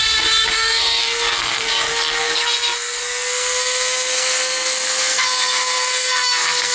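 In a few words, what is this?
rotary tool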